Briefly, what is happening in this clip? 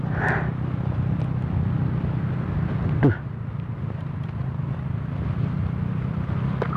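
A steady, low engine hum.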